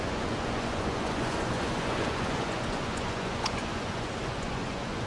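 Wind blowing across the microphone and small waves at a harbour breakwater: a steady rushing noise, with one small click about three seconds in.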